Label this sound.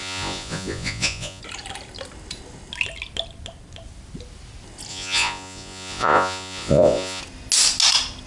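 pouring liquid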